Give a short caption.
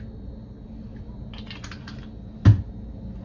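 A few light knocks and taps on a frying pan.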